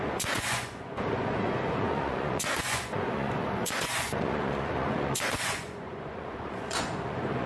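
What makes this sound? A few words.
nail gun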